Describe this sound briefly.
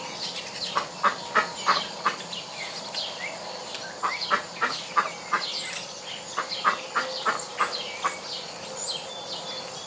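Chickens giving short, quick clucks in repeated runs of several notes, over faint chirping of insects and wild birds.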